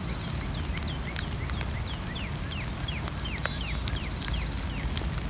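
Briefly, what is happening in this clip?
Light rain pattering and dripping in many small ticks, with birds chirping faintly now and then over a low steady rumble.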